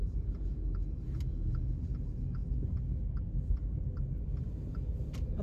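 Steady low rumble of a car heard from inside its cabin, the engine and road noise of the car she is sitting in, with faint light ticks above it.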